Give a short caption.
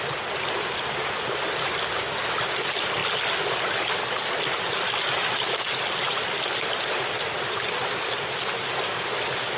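River water flowing steadily.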